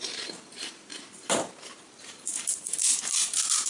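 Crisp, hollow panipuri (golgappa) shells crunching. There is one sharp crack about one and a half seconds in, then a quick run of crackles over the last second and a half.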